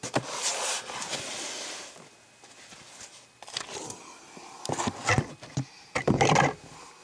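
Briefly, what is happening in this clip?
Handling noise from a camera being picked up and repositioned: irregular knocks, bumps and scrapes.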